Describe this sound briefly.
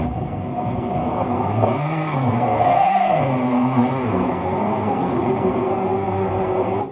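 Hand-held immersion blender chopping peeled tangerine segments in a glass jug.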